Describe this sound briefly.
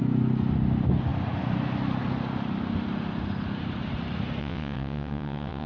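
A motor vehicle engine running steadily.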